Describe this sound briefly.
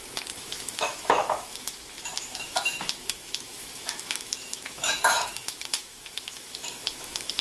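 Fennel seeds, cumin seeds and black peppercorns sizzling in hot oil in a frying pan, crackling steadily with a few louder crackles.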